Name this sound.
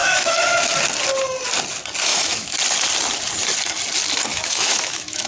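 leaf rustling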